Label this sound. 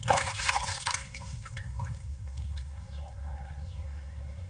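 water splash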